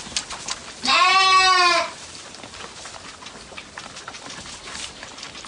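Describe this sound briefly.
Zwartbles lambs bleating repeatedly while waiting for the bottle.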